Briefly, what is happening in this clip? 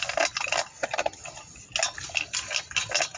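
Dog eating from a stainless steel bowl: irregular crunching and clicking against the metal.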